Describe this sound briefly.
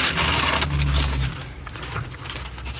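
Chips being bitten and chewed with loud crunches close to the microphone.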